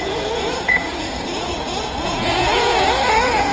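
Several 1/8-scale nitro RC buggy engines revving, their high buzzing pitch sweeping up and down and growing louder after about two seconds. Two short high beeps sound in the first second.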